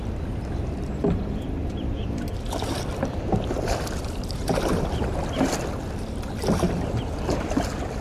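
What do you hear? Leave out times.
Small wooden rowboat being worked along with a single oar.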